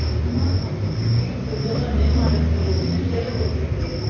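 Cricket chirping steadily, a high note repeated about twice a second, over a low rumble.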